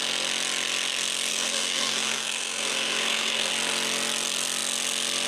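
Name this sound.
garden tractor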